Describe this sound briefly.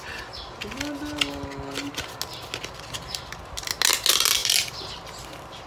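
Handling of a plastic-wrapped chocolate package: scattered light clicks and crinkles.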